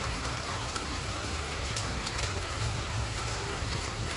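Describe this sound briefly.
Steady rain falling, with scattered sharper drops pattering close by.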